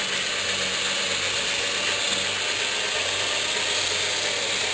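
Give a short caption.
Electric walk-behind tractor running steadily while it pushes and grades dirt, with a low steady hum under a mechanical whir.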